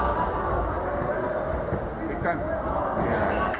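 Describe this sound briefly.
An indoor football being kicked and bouncing off a hard sports-hall floor, with repeated knocks, amid shouting voices and short high squeaks, all ringing in the large hall.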